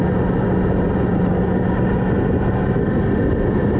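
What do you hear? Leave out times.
Yamaha MT-10 motorcycle's crossplane inline-four engine running at a steady cruising pace under loud wind rush on the camera microphone.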